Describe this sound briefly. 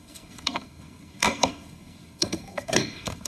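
Toy pieces and dolls being handled and set down on a small dollhouse table: a handful of separate sharp taps and clicks.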